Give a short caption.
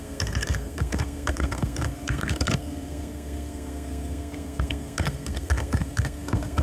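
Computer keyboard typing: faint runs of quick keystrokes.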